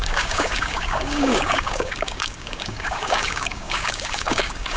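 Water sloshing and splashing as people wade through shallow, muddy pond water, with a sharp click about halfway through. Near the end water runs out of a tipped plastic bucket.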